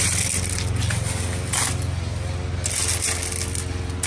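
Thin plastic bag crinkling in several short rustles as hands handle it on a dial weighing scale, over a steady low hum.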